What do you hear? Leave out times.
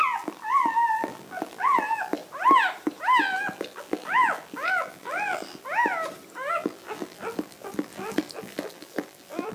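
Newborn puppy crying.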